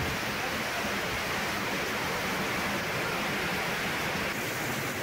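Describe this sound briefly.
Heavy monsoon rain pouring down on corrugated tin roofs and trees, a loud steady hiss of rain with water running off the roof eaves.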